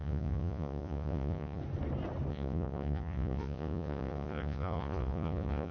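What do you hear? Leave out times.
Wind buffeting the microphone on a moving tour boat, a loud and steady rumble, with the boat's engine humming low underneath.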